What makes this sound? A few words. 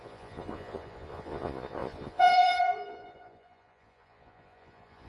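locomotive horn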